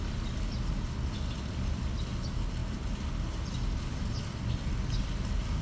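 Steady low background rumble of outdoor ambience, with short, faint, high chirps of small birds scattered through it.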